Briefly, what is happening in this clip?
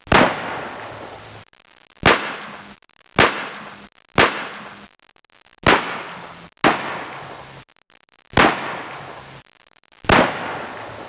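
Gunfire.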